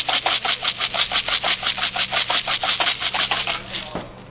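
Plastic shaker bottle of chocolate crumb topping shaken rapidly, about nine rattles a second, stopping shortly before the end.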